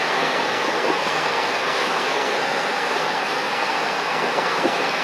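Steady wind and water noise, with one faint knock near the end.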